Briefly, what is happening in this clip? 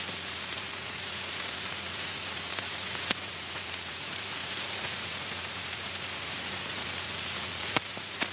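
Steady hiss and low hum of an old film soundtrack carrying no recorded sound, with a few sharp clicks and pops scattered through.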